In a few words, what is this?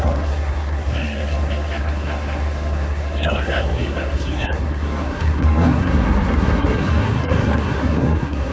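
boat engine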